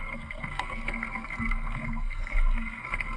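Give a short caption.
Water rushing and gurgling along the hull of a Solo sailing dinghy under way, a steady wash with a few louder splashes.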